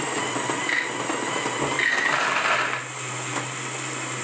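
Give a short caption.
LEGO Technic machine running off a single XL motor: a steady motor whir mixed with the clatter of plastic gears, worm gears and clutches.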